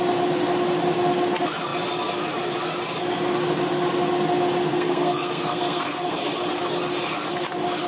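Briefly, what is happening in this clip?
Disc sander running with a steady hum while a wooden block is pressed against the spinning sanding disc; the grinding rasp of wood on abrasive comes and goes several times as the piece is pressed on and eased off.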